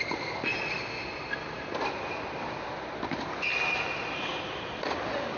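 Tennis ball bouncing and being struck, a series of sharp knocks with the loudest, a racket hitting a serve, about five seconds in. Intermittent high squeals of tennis shoes on the hard court run between them.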